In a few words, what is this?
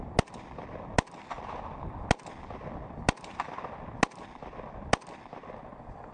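rifle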